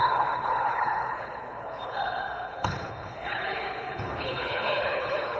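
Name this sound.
volleyball game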